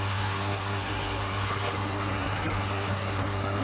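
A loud engine running steadily at an even pitch, with no change in speed.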